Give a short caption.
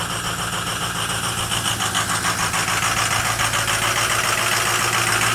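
Ford 6.0 Power Stroke V8 turbo-diesel idling with a steady diesel clatter. It is cold, just after a hard two-minute cold start with the block heater not used.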